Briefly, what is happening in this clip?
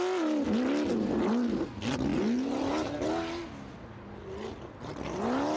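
Off-road race buggy's engine revving hard and easing off again and again while driven flat out on a dirt track.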